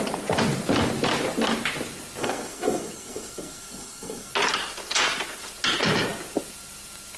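A run of knocks, thuds and scuffing, then three sharper clacks about four and a half to five and a half seconds in.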